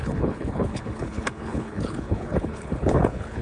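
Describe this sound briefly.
Wind buffeting the microphone of an electric scooter riding along a concrete footpath, with frequent sharp rattles and knocks as it rolls over the path.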